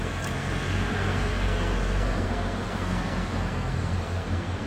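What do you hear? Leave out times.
Road traffic.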